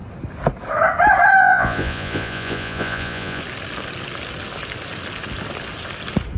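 A single knife chop, then a rooster crows briefly and loudly about a second in. After that, pieces of chicken sizzle steadily in hot butter in a wide pan, until the sound cuts off suddenly near the end.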